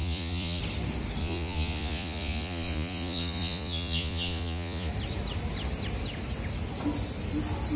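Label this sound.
bird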